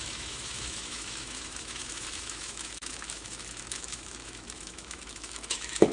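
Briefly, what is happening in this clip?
Appam rice-and-coconut batter sizzling on a hot nonstick pan, a steady crackly hiss that slowly dies down as it cooks.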